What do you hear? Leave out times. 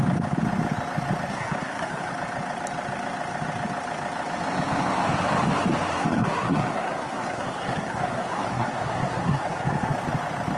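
Steady mechanical hum with spells of louder, uneven low rumbling; the last spell comes as the Autochair Lite roof-box wheelchair hoist starts tilting its box open.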